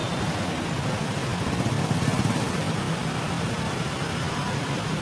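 Steady low outdoor background rumble, with no distinct event standing out.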